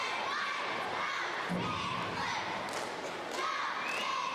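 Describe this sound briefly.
Many young girls' voices shouting and cheering together in a large hall.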